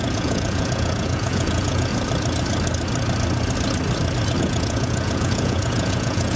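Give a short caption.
Vintage tractor engine running steadily under load while pulling a mounted plough, a continuous low drone with no change in pace.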